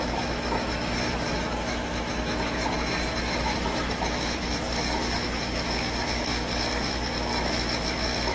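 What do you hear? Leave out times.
Steady low hum from a running reef aquarium's equipment, with an even wash of noise and scattered faint ticks.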